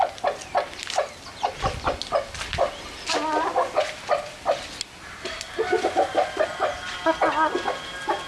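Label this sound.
chicken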